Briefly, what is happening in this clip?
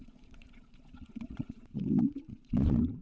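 Underwater sound around swimming Galapagos sea lions.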